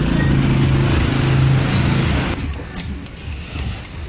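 An engine runs steadily with a low hum for the first two and a half seconds, then cuts off abruptly. After that come light, sharp knife strokes against a whole green mango as it is scored into shreds, about three a second.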